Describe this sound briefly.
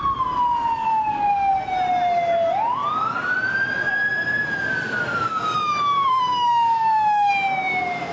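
Emergency vehicle siren.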